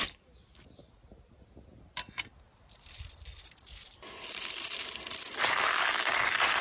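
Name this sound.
coffee grinder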